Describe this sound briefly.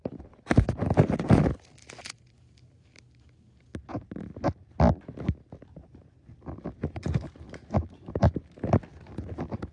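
Handling noise from a handheld phone camera being carried around.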